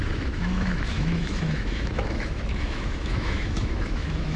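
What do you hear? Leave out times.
Wind buffeting the microphone and mountain bike tyres rolling over a dirt trail at speed, with clicks and rattles from the bike.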